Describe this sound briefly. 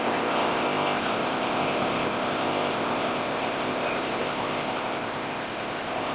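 Steady, even rushing of sea water streaming along the hull of a moving ship.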